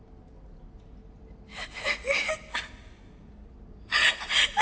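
Two short bursts of a person's breathy, wordless vocal sounds, about two seconds in and again near the end, over a faint low hum.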